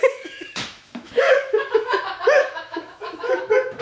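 Young man laughing hard in rapid, broken bursts, with a second person laughing along. A sharp slap is heard about a second in and another near the end.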